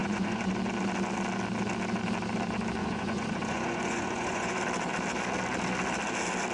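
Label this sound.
scooter engine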